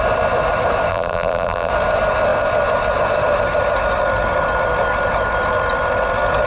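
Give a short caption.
Electric drive motor and gearbox of a WPL B-1 1/16-scale RC military truck whining steadily as it drives, picked up by the microphone riding on the truck.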